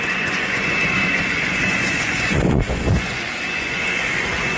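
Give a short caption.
Model train locomotives running on the layout's track: a steady whir of small electric motors and wheels on rail with a thin, high, steady whine.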